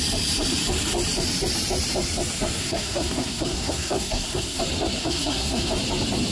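Narrow-gauge steam locomotive Bonnie Dundee working its train of coaches, a rapid even beat of about four to five a second over a steady hiss of steam. The hiss is strongest near the start.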